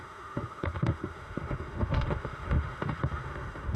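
Wind buffeting the camera's microphone: irregular low thumps and rumble, with a few sharper knocks.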